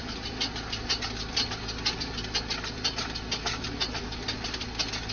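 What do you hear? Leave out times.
Tractor engine running steadily while driving, heard from inside the cab.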